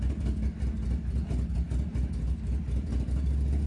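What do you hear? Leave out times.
2018 Can-Am Maverick X3 XRS side-by-side's turbocharged three-cylinder Rotax engine idling steadily.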